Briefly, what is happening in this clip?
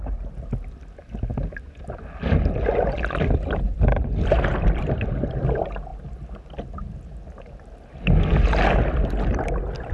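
Churning, bubbling water rushing past a kayak's hull, heard muffled through a camera under the water. It comes in several loud, rumbling surges.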